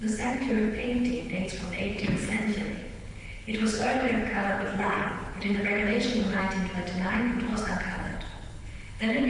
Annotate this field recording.
Bygdea Kyrka visit. Doors, entry, CD-guide tour with varying quality of speakers as you walk down the centre aisle. Doors.